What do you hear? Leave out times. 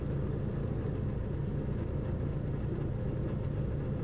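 Snowplough vehicle's engine running steadily at an even pitch, with a deep rumble and a faint constant whine above it.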